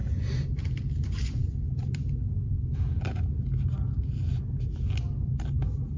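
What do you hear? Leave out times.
A trading card being slid into a thin clear plastic sleeve and handled: a string of short, irregular crinkles and rustles of plastic.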